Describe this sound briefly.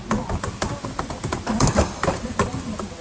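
Typing on a computer keyboard: irregular key clicks.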